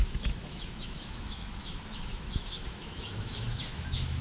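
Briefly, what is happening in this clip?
Outdoor ambience of many short bird chirps over a low rumble.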